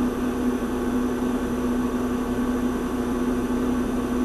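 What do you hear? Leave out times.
A steady, unchanging low hum with a faint hiss underneath.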